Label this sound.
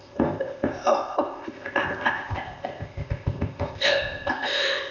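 laughter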